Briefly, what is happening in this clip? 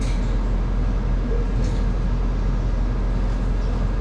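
Steady low rumbling hum of indoor shop ambience.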